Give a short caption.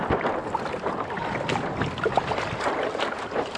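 Sea water lapping and splashing against a kayak hull in irregular slaps, as a hooked European sea bass splashes at the surface alongside and is brought aboard.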